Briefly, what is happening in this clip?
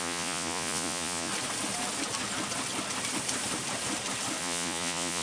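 Foster threshing machine running, belt-driven by a steam traction engine: a continuous mechanical hum and clatter with a fine rapid rhythm.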